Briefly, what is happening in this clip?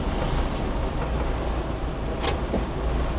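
Suzuki Every kei van rolling slowly at low speed, a steady low engine and tyre rumble heard from inside the cabin, with a few faint clicks.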